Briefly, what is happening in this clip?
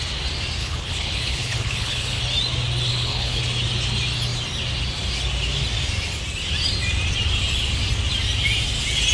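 A roosting colony of grey-headed flying foxes calling: a dense, continuous chorus of many overlapping high-pitched squeaks and chatter, over a steady low rumble.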